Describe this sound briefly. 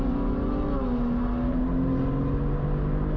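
High-performance car engines accelerating hard, each engine note rising and dropping again through gear shifts, with more than one engine pitch heard at times.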